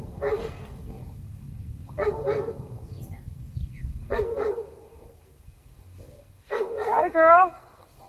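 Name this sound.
dog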